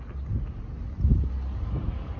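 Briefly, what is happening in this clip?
Wind rumbling on the microphone, with faint knocks and rustles as a full-face motorcycle helmet is pulled down over the head.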